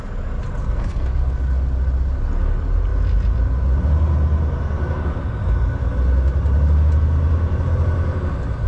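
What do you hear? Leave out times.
Volvo VNL semi truck's diesel engine and road noise while driving, a heavy, steady low drone whose pitch drifts up and down as engine speed changes. A few faint clicks sound over it.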